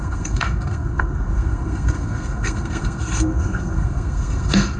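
Hands working a snowmobile's rear idler wheels and axle into the suspension rails: light rubbing and a few small clicks, with one sharp click about four seconds in, over a low steady rumble.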